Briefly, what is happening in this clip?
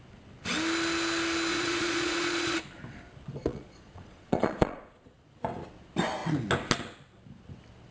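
Cordless drill boring through the holes of a steel plate into a wooden board. It runs in three bursts.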